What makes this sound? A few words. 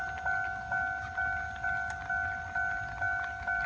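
crossing bell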